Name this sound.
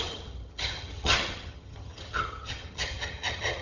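clanking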